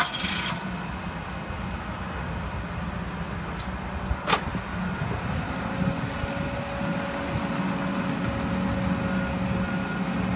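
Forklift engine running steadily, with a steady hydraulic whine from about five and a half seconds in as the mast raises a work platform on its forks. A single sharp click about four seconds in.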